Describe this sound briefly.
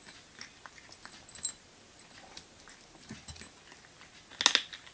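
Kittens crunching dry kibble.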